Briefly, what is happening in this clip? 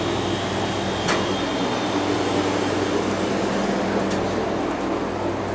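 Steady low machine hum with a buzz in it, loud and unchanging.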